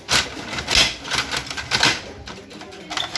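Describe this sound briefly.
HP LaserJet P2055dn laser printer's engine and rollers starting up on power-on: a series of sharp mechanical clicks and clacks, about half a dozen, unevenly spaced.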